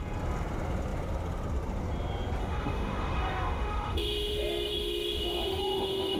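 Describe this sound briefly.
Vehicle horns honking in a traffic jam over a steady low traffic rumble.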